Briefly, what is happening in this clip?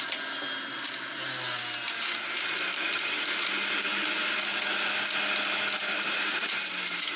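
Electric centrifugal juicer running, its motor humming steadily under a dense rattle of clicks and knocks as produce is shredded on the spinning cutter disc.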